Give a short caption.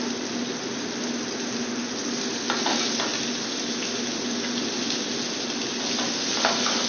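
Head-on shrimp frying in smoking-hot olive oil in a stainless steel sauté pan: a steady, loud sizzle, with a few light clicks.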